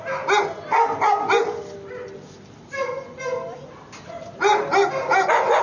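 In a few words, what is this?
dog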